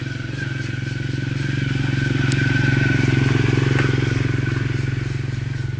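A motor vehicle engine passing by: a steady low engine drone that grows louder toward the middle and then fades.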